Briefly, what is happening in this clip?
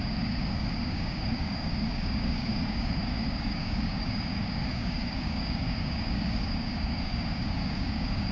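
Waterfall pouring down a broad rock face into a pool: a steady rushing roar of falling water, with a steady high-pitched whine above it.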